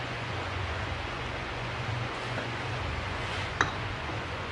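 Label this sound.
metal parts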